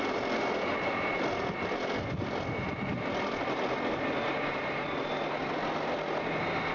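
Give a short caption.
Armoured military vehicle driving across desert, heard from its turret: a steady, loud engine and running-gear drone with a held whine above it.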